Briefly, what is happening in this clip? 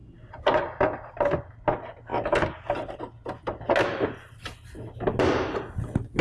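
Plastic cover of a Trion bypass humidifier being handled and pushed back onto the unit's housing against the furnace's sheet metal: a run of irregular knocks and clatter.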